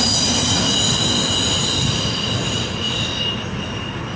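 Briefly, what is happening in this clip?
Train cars rolling past with their wheels squealing in several high, steady tones over the rumble, with occasional clacks.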